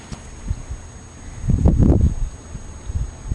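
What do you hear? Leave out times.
Wind buffeting the microphone in irregular gusts, strongest at the low end, with two brief breaks where the sound cuts out.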